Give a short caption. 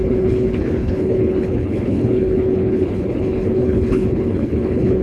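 Steady cabin noise inside a jet airliner taxiing: a low engine rumble with a constant hum that swells and fades, and a few faint clicks.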